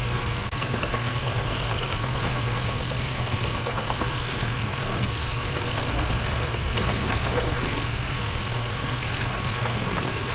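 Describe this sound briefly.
Water spraying from a garden-hose nozzle onto a soaped engine bay, rinsing it off.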